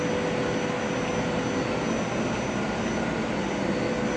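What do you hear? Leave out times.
Steady outdoor background noise: an even rumbling hiss with a faint constant hum running through it.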